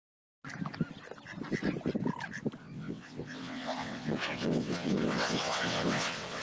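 Ducks quacking over repeated splashing as ducks and a crowd of carp jostle at the water's surface, starting under half a second in after a brief silence.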